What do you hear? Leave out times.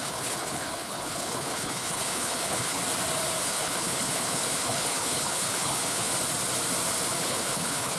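Steady rush of breaking surf, with a faint, even drone from a small boat's outboard engine running underneath.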